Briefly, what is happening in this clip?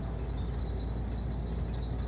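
Scania K310UD double-decker bus heard from inside while driving along, with a steady engine and road rumble and light clinking rattles from the bus's fittings throughout.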